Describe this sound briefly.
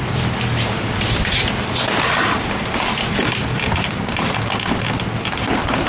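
Koden TA1000 step-down transformer switched on and humming steadily, with scattered light clicks and rustles of handling around it.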